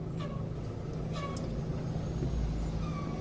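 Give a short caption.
Road traffic heard from inside a moving vehicle: a steady low engine drone.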